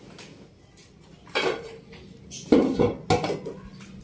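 Aluminium pot lid clanking three times as it is set and settled on a large cloth-wrapped cooking pot of rice, sealing it for dum steaming.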